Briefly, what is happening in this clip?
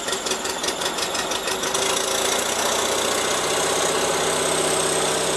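Starter cranking the 450 garden tractor's twin-cylinder engine in long stretches without it catching, the engine having sat unused.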